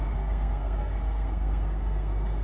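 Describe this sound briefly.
Diesel-electric locomotive engine running close by: a steady low rumble.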